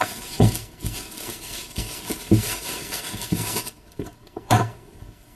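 Plastic-gloved hands squeezing and turning battered pieces of flounder in a stainless-steel bowl. The disposable glove crinkles and rustles, with a few knocks against the bowl. The rustling stops about three and a half seconds in, and a single sharp knock follows about a second later.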